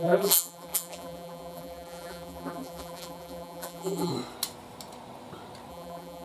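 Light metallic clicks and clinks from the pressure plate and springs of a motorcycle slipper clutch being handled and fitted onto the clutch. A man's drawn-out, rising "so" opens it, and a short falling hum comes about four seconds in.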